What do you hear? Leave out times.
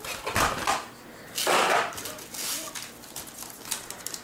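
Trading card packs being torn open and their wrappers crinkled while the cards are handled: faint, scattered rustles and tears.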